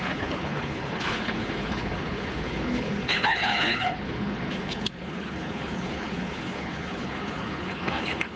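A rooster crows once, about three seconds in, over a steady low rumble.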